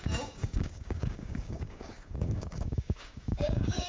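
Footsteps going down an indoor staircase in sneakers: a quick, irregular run of thuds on the treads.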